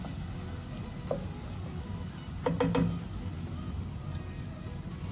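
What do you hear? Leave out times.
Chopped onions sizzling steadily in hot oil in a pan while a wooden spatula stirs them.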